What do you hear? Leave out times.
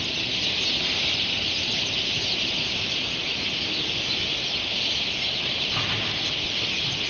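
Dense, steady chattering of a huge flock of starlings swirling overhead in a murmuration.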